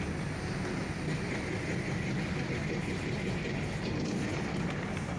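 Steady outdoor noise: a low rumble with a hiss above it and no distinct single event, swelling slightly about four seconds in.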